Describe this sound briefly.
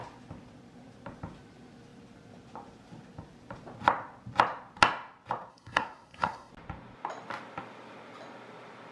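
Chinese cleaver chopping carrot on a wooden cutting board.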